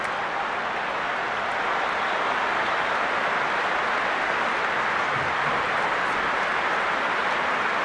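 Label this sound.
crowd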